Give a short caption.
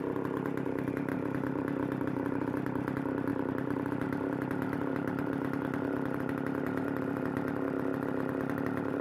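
McCulloch cut-off saw's two-stroke engine idling steadily.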